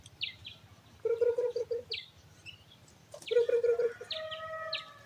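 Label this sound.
chicken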